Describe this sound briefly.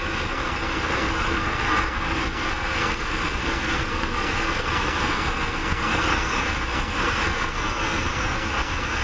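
BMW R1200R's flat-twin engine running steadily while riding at road speed, mixed with wind rushing over the microphone.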